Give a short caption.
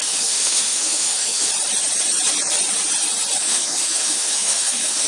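The two spindles of an AKM1325-2 double-head CNC router cutting grooves into a wood panel: a steady, loud, hiss-like cutting noise with a faint hum that comes and goes.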